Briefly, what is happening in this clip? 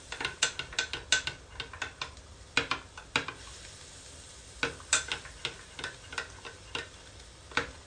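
Metal spoon stirring in a small glass cup, clinking rapidly and irregularly against the glass, with a couple of short pauses; it is dissolving caustic potash into glycerin.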